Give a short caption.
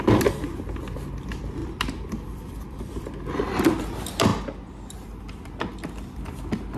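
Hard plastic clicks and knocks from a bagless vacuum cleaner's dust container being unlatched and pulled out by hand.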